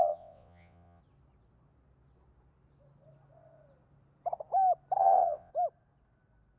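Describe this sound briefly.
Female spotted dove cooing.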